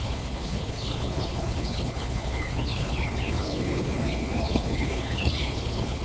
burg/wupper: ritterplatz - the city, the country & me: nearby a crossing of country lanes
singing birds, plane crossing the sky and in the background the sound of the motorway a1
the city, the country & me: may 6, 2011
Solingen, Germany, 6 May 2011